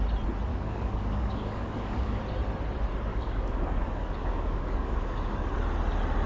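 Steady road-traffic noise from the street alongside: a low rumble with no distinct events, growing slightly louder near the end.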